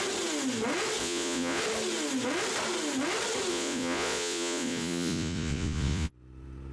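Kawasaki ZX-10R inline-four through an Akrapovic full-system exhaust, revved in about six quick throttle blips a little under a second apart, the last one falling away slowly. About six seconds in the sound cuts off abruptly and a steadier engine note follows.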